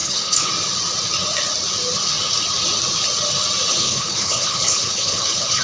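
Onions, green chillies and soaked basmati rice sizzling steadily in hot oil in a steel pressure cooker, with a light click about half a second in and another about four and a half seconds in.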